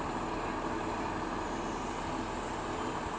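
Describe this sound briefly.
Scania 420 truck's diesel engine running steadily, driving the hydraulics of its truck-mounted 36 m aerial platform while the boom is raised.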